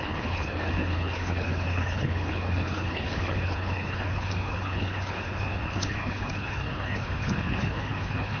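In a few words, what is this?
diesel train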